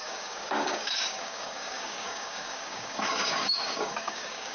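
A spoon stirring ground-beef picadillo in a frying pan: a few knocks and scrapes, with a louder cluster of ringing clinks against the pan about three seconds in, over a steady faint hiss of the simmering sauce.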